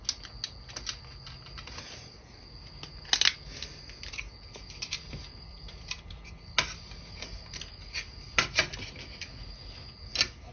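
Light clicks and clacks of a Lionel flat car's body and its wheel trucks being handled and set down on a workbench, with a few sharper knocks about every two seconds.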